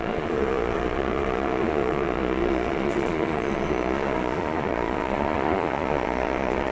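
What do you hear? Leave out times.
Singapore MRT Circle Line train running, heard inside the passenger car: a steady rumble of wheels and running gear.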